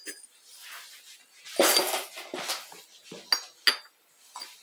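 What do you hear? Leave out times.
Small porcelain jugs and lidded pots and a glass bowl clinking and knocking together as a toddler handles them, in irregular taps with a few short ringing chinks.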